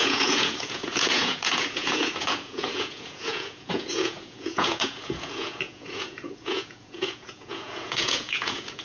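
A person biting and chewing crunchy Filipino chicharon pork rinds (pork crunch), heard as an irregular run of crisp crunches.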